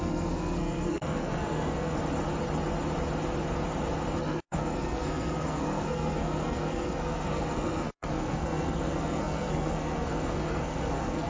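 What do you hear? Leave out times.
Diesel engine of an XCMG QY25K5A truck crane running steadily.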